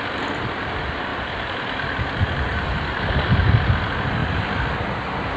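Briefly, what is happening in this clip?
Farm tractor's diesel engine running as it tows a loaded sand trailer away, under a steady hiss.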